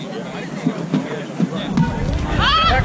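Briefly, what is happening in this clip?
Players shouting across an open field, with wind rumbling on the microphone.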